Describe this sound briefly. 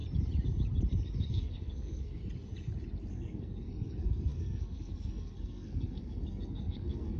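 Low, uneven rumble of wind on the microphone, with faint high-pitched chirping in short runs.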